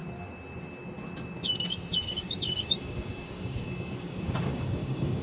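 Ship-to-shore quay crane machinery running as the spreader lifts a container off a truck chassis: a steady low rumble with faint steady high tones. Three short chirping tones sound about two seconds in, and a sharp click comes at the end.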